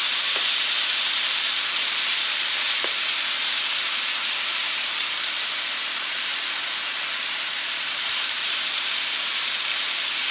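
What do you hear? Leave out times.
Ribeye steaks sizzling steadily on the ceramic nonstick plate of an Oster reversible electric grill, a constant frying hiss with faint scattered ticks.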